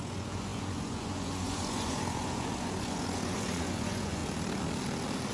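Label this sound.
kart engine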